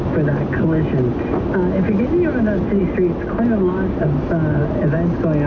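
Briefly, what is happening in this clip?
A voice talking without a break on the car radio, heard inside the car's cabin.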